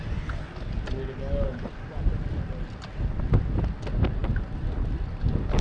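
Wind buffeting the microphone of a bike-mounted camera at race speed, a steady low rumble with road noise. Several sharp clicks break through in the second half.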